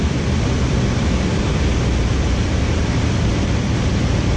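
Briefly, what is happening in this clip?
Cessna 152's four-cylinder Lycoming engine and propeller droning steadily in flight, heard inside the cabin with a rush of air noise.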